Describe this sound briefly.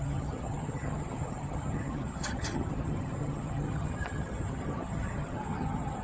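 Night-time chorus of crickets: a steady, continuous high-pitched chirring, with a couple of faint brief clicks.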